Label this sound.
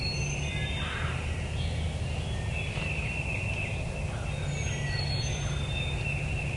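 turkey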